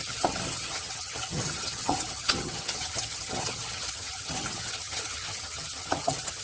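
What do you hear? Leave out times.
Chopped ginger and garlic sizzling steadily in hot oil in a kadai, with a wooden spatula scraping and clicking against the pan as it stirs them.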